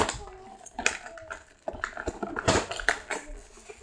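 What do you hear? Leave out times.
Plastic clicks, knocks and rattles of a Nerf Zombie Brainsaw toy blaster being handled.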